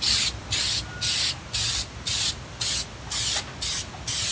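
Aerosol can of spray shellac hissing in short, even bursts, about two a second, as a light finish coat goes on.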